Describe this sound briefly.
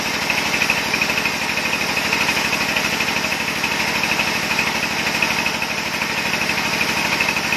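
Sawmill running steadily as a log is fed through the saw on its carriage: an even machine drone with a steady high whine, no breaks.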